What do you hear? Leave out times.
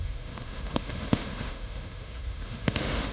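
Nylon net trap and woven plastic sack rustling and crinkling as the catch is shaken from the net into the sack, with a few louder rustles and sharp clicks scattered through.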